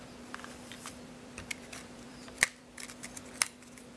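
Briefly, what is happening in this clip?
Irregular small clicks, taps and scrapes of fingers handling a Konica POP compact 35 mm camera while loading film into it, with a faint steady hum underneath.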